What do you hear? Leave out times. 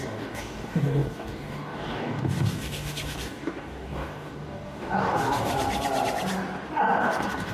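Palms rubbing and rolling a small ball of floured doulpiti (coconut pudding) dough, a soft rapid rubbing that comes in several short spells.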